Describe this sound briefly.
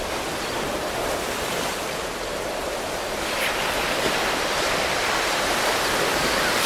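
Sea surf washing in on a beach: a steady rush of waves.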